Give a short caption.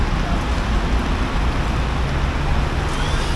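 Rainy city street ambience: a steady noise of traffic on wet roads, with a deep rumble underneath.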